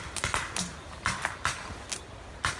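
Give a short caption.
Paintball markers firing: about a dozen sharp pops at irregular intervals, some in quick pairs.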